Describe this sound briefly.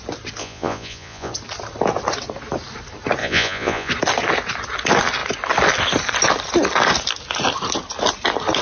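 Footsteps of a person and dogs crunching on a dry, stony dirt path as they pass close by, a run of scattered crunches and clicks.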